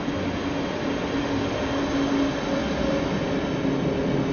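Train running at the station, a steady rail rumble with a hum of a few held tones over it and no wheel clicks.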